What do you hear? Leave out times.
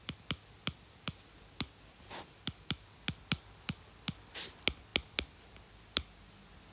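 Stylus tip tapping and sliding on an iPad's glass screen during handwriting.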